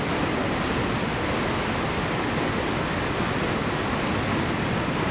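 Niagara Falls: a huge volume of water pouring over the brink and crashing into the basin, a loud, even rush of noise that does not change.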